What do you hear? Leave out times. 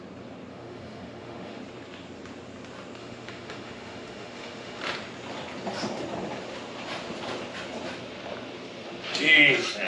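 Electric golf cart driving up and rolling into a garage, its motor quiet under a steady background hiss.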